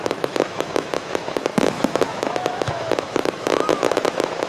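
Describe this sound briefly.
Aerial fireworks display.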